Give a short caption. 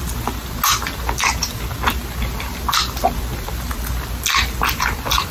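Close-up eating sounds of a person biting and chewing meat off a jerk pig tail: faint, with about a dozen irregular sharp mouth clicks and smacks.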